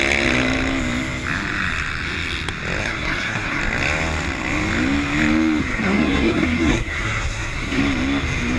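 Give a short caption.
Honda CRF450 motocross bike's single-cylinder four-stroke engine under hard riding, the revs rising and falling over and over as the rider throttles through corners and shifts.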